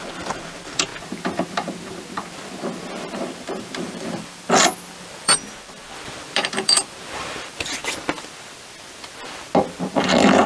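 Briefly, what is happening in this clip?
Mini lathe's steel four-way toolpost being handled by hand as it is lifted off the compound slide and turned over: scattered light metal clicks and knocks.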